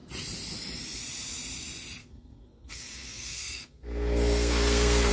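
Rust-Oleum aerosol spray-paint can hissing in short bursts, one of about two seconds and then one of about a second. About four seconds in, a louder steady hum starts.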